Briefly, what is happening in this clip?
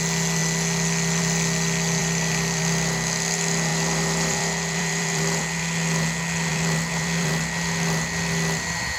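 DeWalt 660 router on an MPCNC machine milling pine with a single-flute bit at about 10,000 RPM, a steady motor hum and whine over the hiss of chips being cut.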